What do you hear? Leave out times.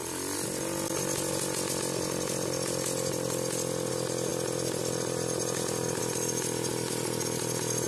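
Small dirt bike engine running at a steady speed while riding, with wind rushing over the microphone. The pitch holds nearly level throughout.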